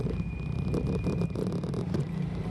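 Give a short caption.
Motorcycle engine running steadily at low speed, with road and wind noise.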